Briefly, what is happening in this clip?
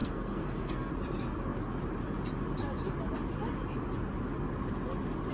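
Steady cabin noise of an Airbus A380 in flight, an even rumble and hiss of engines and airflow.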